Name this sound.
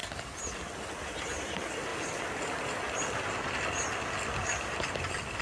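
wind turbine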